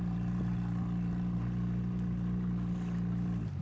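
Motorboat engine running at a steady pitch, its note dropping abruptly near the end as the throttle is eased.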